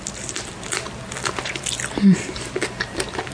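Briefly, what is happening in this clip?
Close-up eating sounds of a person chewing and biting crab meat: many short, sharp wet clicks and crunches.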